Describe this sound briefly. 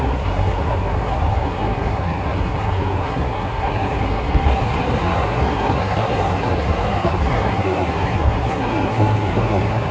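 Tokyo Metro 15000 series subway train running between stations, heard inside the passenger car: steady rolling and wheel-on-rail noise with a faint steady whine.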